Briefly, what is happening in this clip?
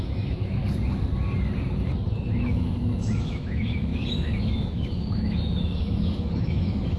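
Outdoor ambience of birds chirping and calling in many short notes over a steady low background rumble.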